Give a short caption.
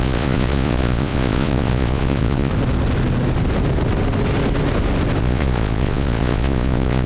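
Motorcycle engine running at road speed, its note rising and falling with the throttle through the bends, with heavy wind rushing over the microphone.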